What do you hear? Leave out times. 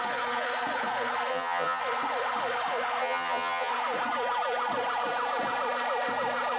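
Protesters' plastic horns blowing steady blaring tones.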